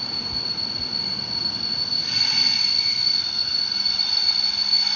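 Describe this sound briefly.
A passenger train pulls into the station, its rumble growing steadily louder.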